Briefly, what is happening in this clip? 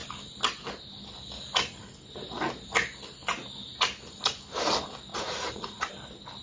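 Close-up eating sounds of fried fish and rice eaten by hand: wet chewing, lip smacks and crunching, many short sharp sounds in quick irregular succession. A steady high-pitched tone runs underneath throughout.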